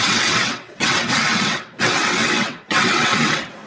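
Electric mini food chopper run in four short pulses, its blade grinding walnuts down to a fine meal. Each burst lasts just under a second, with brief pauses between.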